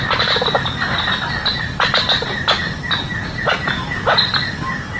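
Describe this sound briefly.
Hill partridge (puyuh gonggong) calls.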